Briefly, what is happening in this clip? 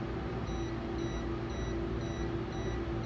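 Endovenous laser generator beeping.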